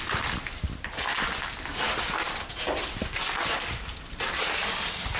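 Footsteps on a floor covered in loose broken tile and plaster debris, roughly one step a second.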